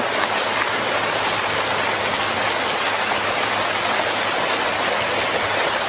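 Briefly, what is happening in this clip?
Muddy flash-flood water rushing steadily across a road, a constant even wash of water noise.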